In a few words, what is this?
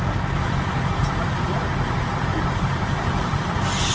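welding arc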